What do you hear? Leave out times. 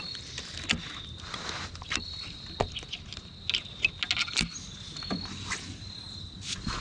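Fishing tackle being handled in a small boat: scattered sharp clicks and knocks, with several short whooshing bursts, over a faint high steady tone that comes and goes.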